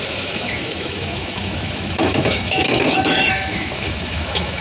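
Chicken masala sizzling in a frying pan with a steady hiss. About two seconds in comes a quick run of metal clinks and scrapes against the pan, lasting about a second.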